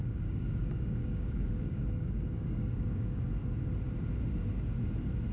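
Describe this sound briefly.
Steady roar of a jet airliner's engines and rushing air inside the cabin during the descent to landing.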